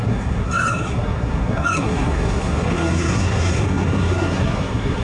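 Waterfront ambience of wind and a low rumble of engines, broken by two short high chirps about a second apart near the start. A low steady engine drone rises in the middle and fades before the end.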